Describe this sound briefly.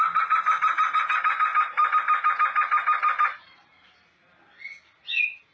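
Black laughingthrush singing.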